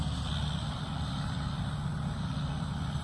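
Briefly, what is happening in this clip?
Gleaner F2 combine harvester running while harvesting corn, a steady low engine hum.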